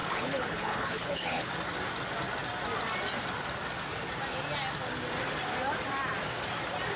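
Market ambience: several people talking in the background over an engine's steady low hum.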